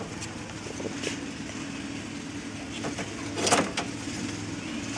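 A few clicks and knocks from a hand working in a plastic tub of bee pollen with a plastic scoop. The loudest knock comes near the end, over a steady low hum.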